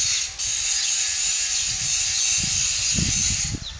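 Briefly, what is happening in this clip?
Outdoor ambience: a high, hissing whir that starts and stops abruptly several times, over a small bird giving short chirps again and again.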